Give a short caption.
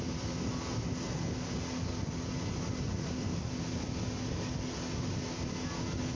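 Speedboat under way at speed: a steady engine drone with several held tones over the continuous rush of water along the hull.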